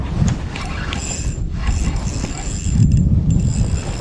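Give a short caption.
Spinning reel being cranked to wind in line, its gears whirring and clicking in stretches, over a steady rumble of wind on the microphone.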